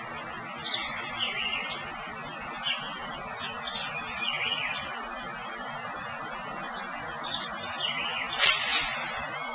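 Golf iron striking a ball off fairway grass: one sharp crack about eight and a half seconds in. Underneath, a steady high insect drone and faint scattered chirps.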